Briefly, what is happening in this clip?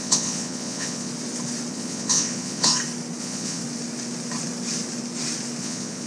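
Metal spoon scraping and clinking against a metal wok as cooked rice is stir-fried, with a few sharper clinks scattered through, over a faint sizzle and a steady low hum.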